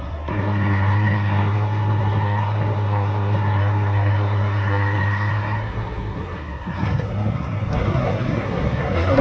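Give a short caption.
Tracked rice combine harvester running as it cuts rice, its engine and threshing machinery going together.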